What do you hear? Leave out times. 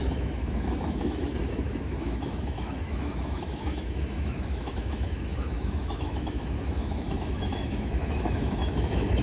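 Freight cars, boxcars and tank cars, rolling past at close range with their steel wheels running on the rails. The sound is steady.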